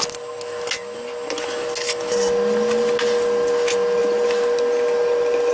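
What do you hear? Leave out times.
Clicks, taps and clinks of hands and small screwdrivers working on the aluminium housing of a Sony U-matic video head drum as it is taken apart.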